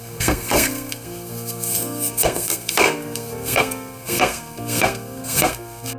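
A chef's knife cuts through a persimmon and slices a yuzu on a wooden cutting board: about eight sharp knocks of the blade meeting the board, irregularly spaced. They stop about six seconds in.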